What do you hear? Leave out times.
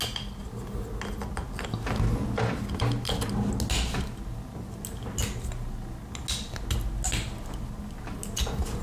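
Small plastic and metal parts of an inline RJ45 Ethernet coupler being handled: irregular sharp clicks and taps, sometimes several in quick succession, over a faint low hum.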